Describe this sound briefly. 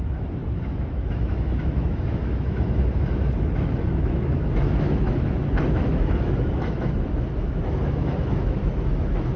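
New York City Subway R142-family (4) train pulling into an elevated station on steel track.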